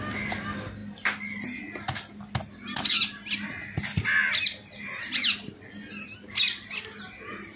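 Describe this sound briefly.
Snail shells being cracked and broken open by hand against a stone slab: a string of sharp cracks and clicks, with a couple of short rasping bursts.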